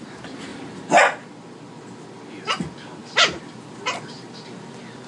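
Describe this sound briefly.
A dog barking: about seven short, sharp barks at uneven gaps.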